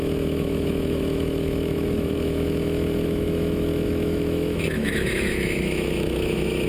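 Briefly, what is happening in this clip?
Go-kart engine running flat out on a lap, heard from on board.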